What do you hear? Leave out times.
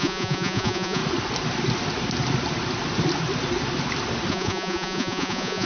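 Water dripping and trickling over wet rock and leaves: a steady wash of water noise with scattered small drop clicks.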